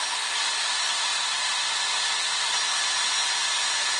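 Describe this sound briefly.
Cordless drill spinning the input of a homemade oil-filled fluid coupling.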